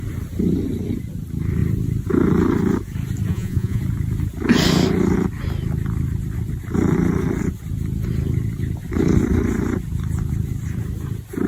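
Domestic cat purring softly while being scratched on the head, the purr swelling and fading in even pulses roughly every second or so. A brief louder noise comes about four seconds in.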